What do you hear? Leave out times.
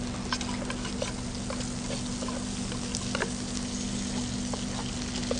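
Scattered light clicks and taps of handwork at a table over a steady low hum.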